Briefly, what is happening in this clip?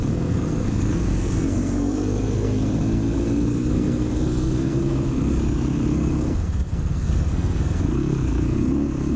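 Single-cylinder 250–300 cc dirt bike engine running under way off-road, its revs rising and falling. The engine note drops away briefly several times, as the throttle is eased or gears are changed.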